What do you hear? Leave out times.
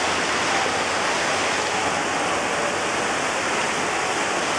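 Heavy rain pouring steadily onto a paved street, an even, dense hiss.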